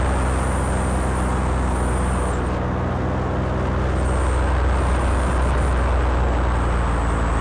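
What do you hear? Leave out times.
Paramotor engine and propeller running steadily at flying power right behind the pilot, its note shifting a little now and then with the throttle, with wind rumble on the microphone.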